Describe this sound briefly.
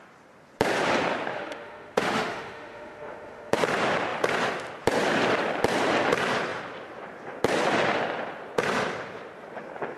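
Steffes-Ollig 25-shot, 25 mm fireworks cake.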